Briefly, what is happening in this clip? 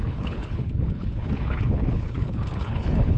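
Wind rushing over the microphone of a mountain bike riding fast down a dirt trail, with the tyres rumbling and the bike rattling with small irregular knocks over the bumps.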